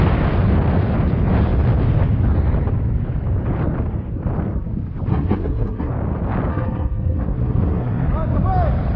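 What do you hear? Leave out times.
Wind buffeting a helmet camera's microphone and mountain-bike tyres rattling over a loose dirt and gravel trail on a fast descent, the noise swelling as speed builds.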